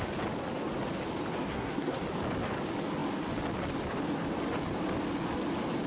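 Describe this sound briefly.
Helicopter hovering low overhead, its rotor and engine running loud and steady, with a steady high whine above the rotor noise.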